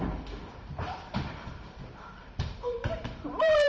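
Running footsteps and thuds on a concrete floor, then near the end a girl's loud squeal, rising in pitch, right at the microphone.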